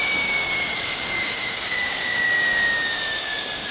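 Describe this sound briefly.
JetJoe 1400 turbine engine running with a steady whine.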